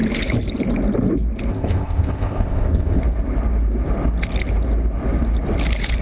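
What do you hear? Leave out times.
Water rushing and splashing over the nose of a windsurfing board, with wind buffeting the board-mounted camera's microphone in a steady low rumble. Waves wash right over the camera now and then, giving irregular splashes and gurgles.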